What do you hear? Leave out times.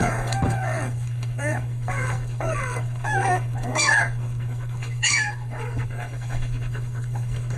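Three-week-old Australian Shepherd puppies crying.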